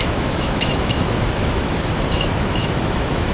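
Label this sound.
paintbrush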